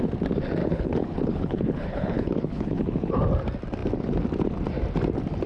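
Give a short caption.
Road bike being ridden over cobblestones (pavé): a continuous, dense rattling clatter of the frame and handlebar gear jolting on the uneven stones, with occasional harder knocks.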